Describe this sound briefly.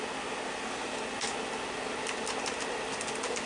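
Key clicks and taps on an iBook G3 laptop's keyboard and trackpad button.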